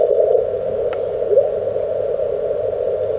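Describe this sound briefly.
Receiver audio from an Elecraft K1 CW transceiver being tuned across the 30-meter band: steady band hiss narrowed by its crystal filter into a thin, mid-pitched rush.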